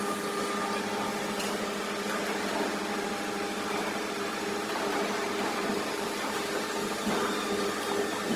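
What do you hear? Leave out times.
Crawler-mounted mobile stone crusher's power unit running with a steady mechanical hum as the machine is driven on its tracks by remote control.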